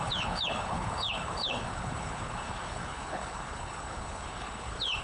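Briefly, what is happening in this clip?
A young chicken chick peeping: short, high, falling peeps in quick runs of two to four, repeated throughout.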